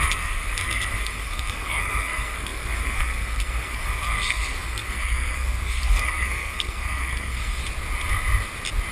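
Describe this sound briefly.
Bicycle ride over rough, cracked asphalt: a steady low rumble of wind on the bike-mounted camera's microphone and of tyre noise.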